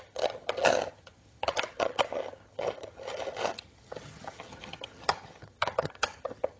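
The plastic top cover of a STIHL MS291 chainsaw being handled and fitted back onto the saw, making irregular clicks, knocks and rattles. The handling sounds are dense in the first half and give way to sparser, sharp single clicks.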